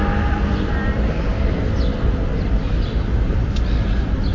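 Outdoor street ambience: a steady low rumble, with a few faint short high chirps and light clicks over it.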